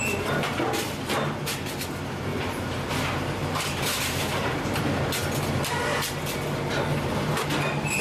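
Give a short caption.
Motor-driven rotary roller machine running while sheet steel for a motorcycle fuel tank is fed through its rollers, with a steady motor hum and many clicks and clatters of the metal.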